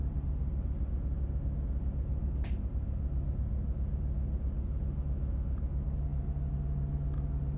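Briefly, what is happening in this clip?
Volvo Penta D6 380 diesel sterndrive engine of a brand-new boat, running steadily under way, with the rush of water and wind around the hull.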